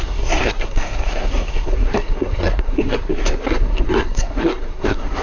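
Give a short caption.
Close-miked chewing of soft shaved ice coated in matcha powder: a dense, continuous run of small crisp crunches and clicks as the ice is bitten and ground between the teeth.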